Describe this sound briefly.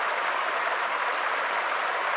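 Small rocky stream running over stones and little cascades: a steady, even rush of water.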